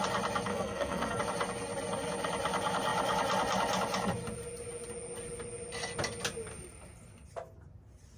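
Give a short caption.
Wood lathe running slow with a steady motor hum and a faint high whine while a bowl gouge cuts the small nub off the spinning oak.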